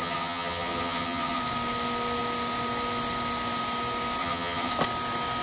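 Steady electrical hum and hiss of running computer equipment, with several steady whining tones and a single faint click about four and a half seconds in.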